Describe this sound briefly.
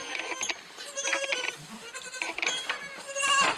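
Newborn goat kids bleating.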